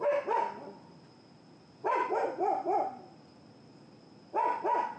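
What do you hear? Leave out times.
A dog barking in short bursts of two to four barks.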